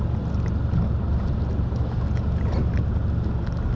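Steady low rumble of wind on the microphone over water lapping at a small boat, with a few faint clicks.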